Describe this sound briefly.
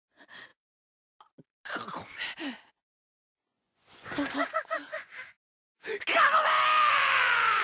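A young man's voice straining against restraint: short gasps.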